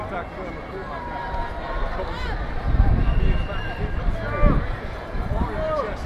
Marble Arch, Oxford St, London, UK - Anti-lockdown Freedom March
Binaural recording from the anti-lockdown freedom march in central London on Saturday 25th March. Attended by 25,000 to 500,000 people.